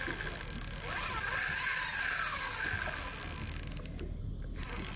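Spinning fishing reel being cranked in against a heavy hooked fish, a steady mechanical run of its gears under load.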